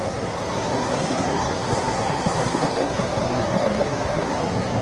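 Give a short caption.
Freight trains rolling past.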